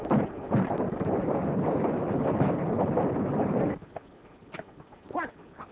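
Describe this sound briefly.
Old film soundtrack of a fight.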